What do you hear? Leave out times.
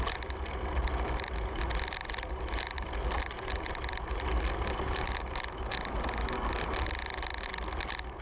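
Bicycle riding on an asphalt trail, heard from a bike-mounted camera: a steady low rumble of wind on the microphone and tyres on the pavement, with frequent small rattles and clicks from bumps in the surface.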